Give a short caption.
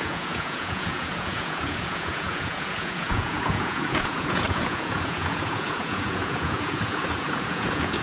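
Shallow, clear forest creek running and trickling over rocks in a steady rush of water.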